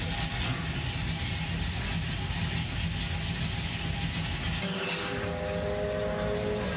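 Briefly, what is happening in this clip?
A 1970 Chevelle's 496 cubic-inch big-block Chevy V8, with flat-tappet cam and full exhaust, running loud, its revs rising and falling as it drives.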